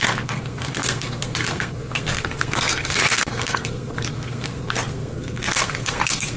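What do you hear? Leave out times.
Plastic candy wrappers crinkling and tearing as they are handled and unwrapped close up, in irregular bursts.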